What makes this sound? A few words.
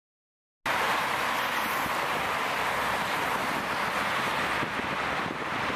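road traffic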